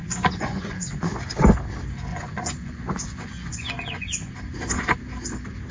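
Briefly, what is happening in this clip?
Small birds chirping over and over in the background while a rubber hydraulic hose and its metal fitting are handled and worked back onto a tractor's transmission fitting.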